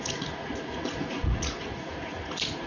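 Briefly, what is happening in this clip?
Close-miked chewing of a mouthful of steak pie with gravy: quiet, wet mouth clicks and squishes scattered throughout.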